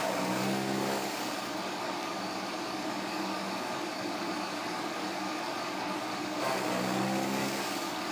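Electric chaff cutter with pulverizer, driven by a 3 hp single-phase electric motor, running loud and steady while chopping green fodder stalks. A deeper humming tone stands out from the noise near the start and again about seven seconds in.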